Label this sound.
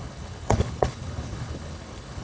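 handling noise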